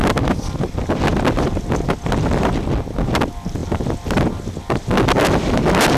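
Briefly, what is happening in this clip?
Wind buffeting the camera microphone: a loud, gusty low rumble with uneven surges and brief dips.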